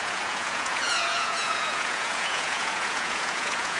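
Large convention audience applauding steadily after an applause line. One voice calls out above it about a second in, falling in pitch.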